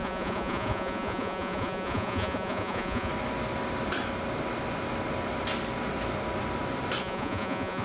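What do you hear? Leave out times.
Steady rushing of cleanroom air handling.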